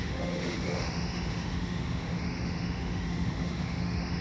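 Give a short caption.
Steady rushing outdoor noise with a low hum, and a few faint distant voices; the ducks' splashing does not stand out from it.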